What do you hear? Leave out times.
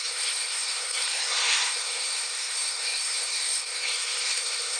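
Drill press motor running steadily with a steady hum-like tone while the bit bores a 9/32-inch hole through stacked wooden blocks.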